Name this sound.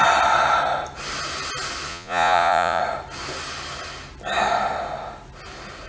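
breathing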